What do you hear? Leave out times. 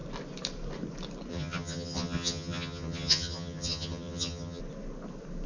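Close-miked chewing with wet mouth clicks and lip smacks from a person eating loaded tater tots and a catfish sandwich. Small clicks come irregularly throughout.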